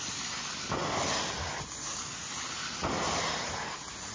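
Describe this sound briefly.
Hot-water extraction cleaner drawing suction through a clear plastic upholstery hand tool: a steady hiss.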